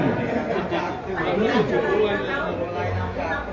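Several people talking over one another in a room, the words unclear.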